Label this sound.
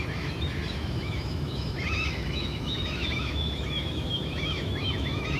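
birds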